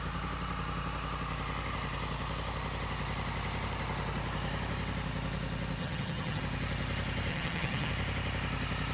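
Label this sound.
motorcycle engine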